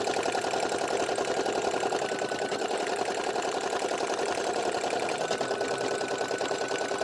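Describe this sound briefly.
Brother PE800 embroidery machine stitching a dense fill, a fast, steady rattle of needle strokes. A faint high whine comes and goes over it.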